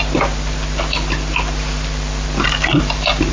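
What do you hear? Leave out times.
Computer keyboard typing, faint.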